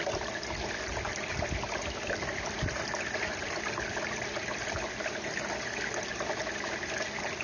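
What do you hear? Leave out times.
Steady rain, with runoff dripping and trickling off the edge of an asphalt-shingle roof and splashing into standing water below, full of small drip ticks.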